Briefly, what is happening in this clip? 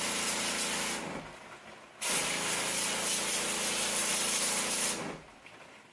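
Electric pressure-washer pump running with the hiss of water spraying into a mini-split heat pump's indoor fan wheel and coil.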